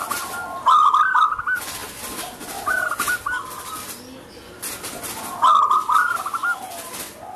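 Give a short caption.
Zebra dove (perkutut) singing.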